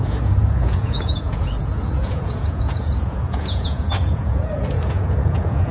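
A songbird singing: a string of quick high whistled notes, each sliding downward, with a rapid trill in the middle, lasting about four seconds. A low steady rumble runs underneath.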